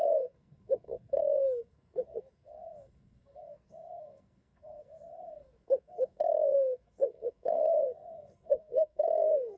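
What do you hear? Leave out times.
Spotted dove (cu gáy) giving its fast 'thúc gù' cooing.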